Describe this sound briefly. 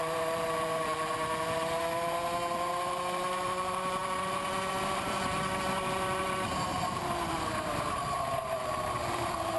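Tuned 70cc two-stroke engine of a Puch Maxi racing moped at full throttle, its pitch climbing steadily along each straight and dropping sharply several times as the throttle comes off for corners.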